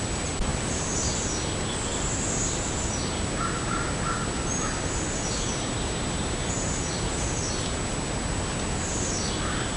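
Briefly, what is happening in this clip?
Scattered bird calls over the steady hiss of a trail camera's microphone, with a faint steady high whine.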